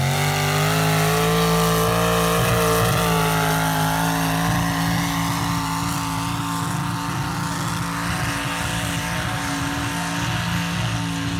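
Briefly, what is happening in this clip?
Chevy-powered competition vehicle's engine running hard.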